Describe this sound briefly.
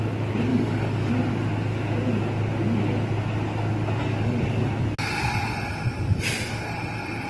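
Kintetsu electric train running along the track away from the station platform, a steady rumble with a low hum. After a sudden change, a standing Kintetsu train hums at the platform.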